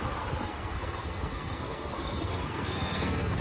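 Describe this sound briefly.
Benelli 302S motorcycle's parallel-twin engine running while riding through town traffic, its note rising and easing with the throttle.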